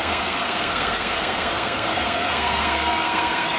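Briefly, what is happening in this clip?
Steady, even noise of sawmill machinery running while a freshly sawn mahogany slab is handled.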